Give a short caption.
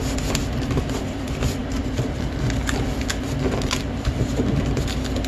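Folded colour paper being handled, pressed flat and creased by hand, with scattered crinkles and light taps.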